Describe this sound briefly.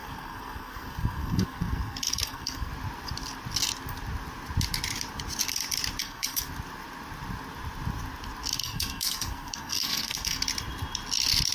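Metal blade scraping a white slate pencil: runs of short, dry scraping strokes in uneven bursts, with an occasional sharp click.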